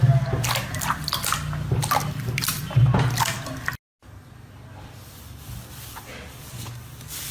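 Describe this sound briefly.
Hand-squeezed glossy slime giving off wet, sticky clicks and pops.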